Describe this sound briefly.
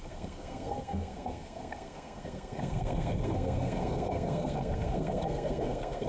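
Scuba diver breathing through a regulator, heard underwater.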